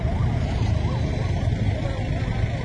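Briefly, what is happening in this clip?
Outdoor traffic ambience.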